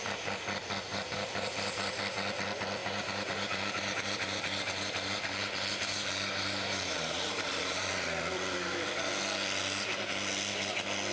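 Vintage diesel tractor engine running flat out under heavy load as it drags a weight-transfer pulling sled. The note is steady and throbbing at first, then dips and wavers about seven seconds in as the load builds.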